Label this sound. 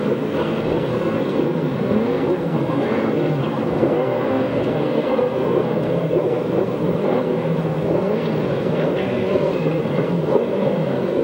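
motorcycle engine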